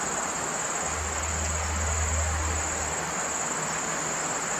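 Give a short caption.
Steady, high-pitched chorus of insects, a continuous even whirr, with a low rumble coming and going a few times underneath.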